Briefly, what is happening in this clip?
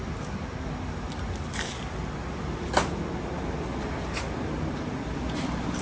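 Steady low rumble of road traffic.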